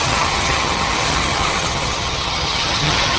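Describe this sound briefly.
Typhoon wind and rain, with gusts buffeting the microphone.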